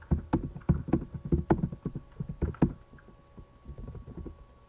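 Computer keyboard typing: a fast, uneven run of key clicks and thumps, slowing and fading out near the end.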